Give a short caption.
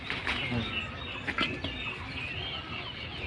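Small birds chirping steadily, with light rustling of bean vines and a few sharp clicks as pods are snapped off by hand and dropped into a metal basin.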